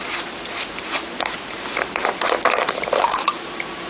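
Plastic clicking and rubbing as the yellow end cap is worked off the handle of a Stanley ratcheting screwdriver to open its bit storage. The sounds are scattered at first and bunch up into a quick run of clicks about two to three and a half seconds in, ending with one sharp click.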